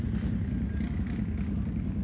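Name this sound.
ATV engine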